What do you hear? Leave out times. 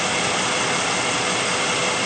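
The 2005 Jeep Liberty's 3.7-litre V6 idling steadily while misfiring on cylinders 4 and 6. The misfires come from shorted secondary windings in those two cylinders' ignition coils.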